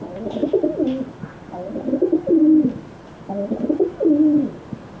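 Domestic pigeon cooing: three phrases of low, wavering coos, each about a second long, with short pauses between them.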